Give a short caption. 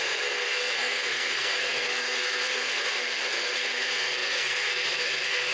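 Nutribullet blender motor running at a steady pitch, blending leafy greens, tangerine and banana with water into a smoothie.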